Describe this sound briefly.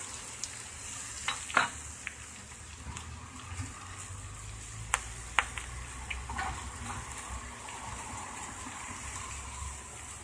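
Chopped kokoreç sizzling steadily in clay roof-tile dishes, with a few sharp clicks scattered through the sizzle.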